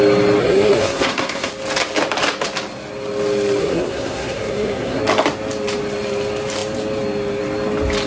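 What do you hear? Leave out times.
Vacmaster upright bagless vacuum cleaner running steadily over carpet, its motor holding a steady hum.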